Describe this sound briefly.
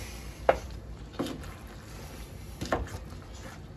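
Wooden spoon stirring shrimp and onions in a thick cream sauce in a cast-iron skillet.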